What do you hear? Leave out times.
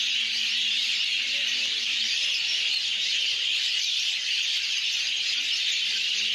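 Loud, steady insect chorus, a dense high shrill drone that keeps up without a break.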